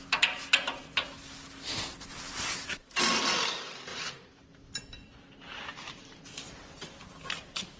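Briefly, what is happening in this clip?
Cordless impact driver running in short bursts, loosening the belt-adjuster bolts on a feed mixer's conveyor.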